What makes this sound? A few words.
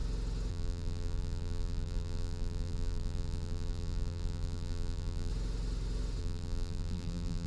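motorcycle engine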